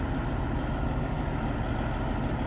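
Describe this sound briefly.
Caterpillar C15 inline-six diesel in a Peterbilt 386 semi truck idling steadily.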